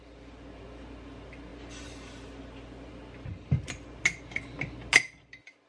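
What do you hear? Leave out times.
Glass swing-top jar clinking as it is handled.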